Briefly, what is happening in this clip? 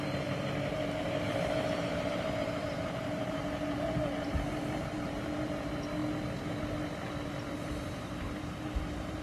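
Engines idling.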